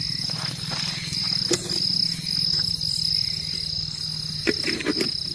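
Crickets chirring steadily in a high, continuous trill over a low steady hum, with a single sharp click about two seconds in and a few brief voice-like sounds near the end.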